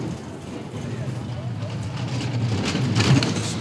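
Bobsled running down the ice track: a low rumble of its steel runners on the ice, building as it approaches and loudest about three seconds in, echoing off the track walls.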